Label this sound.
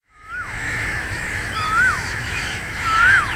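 bird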